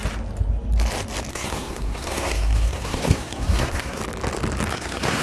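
Crinkling and rustling of a plastic-packed saree being taken from the shelf and handled. It starts about a third of half a second in and goes on almost without a break.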